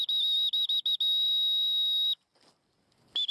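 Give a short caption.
Dog training whistle blown to recall a wirehaired vizsla: a long steady high blast.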